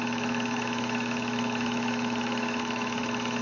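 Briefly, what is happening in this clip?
Sears Tower movie projector running, its motor, fan and film transport making a steady whir with a constant hum.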